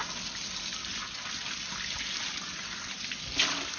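Water from a garden hose spraying onto a wet dog's coat and splashing onto wooden boards: a steady hiss, with a brief louder splash near the end.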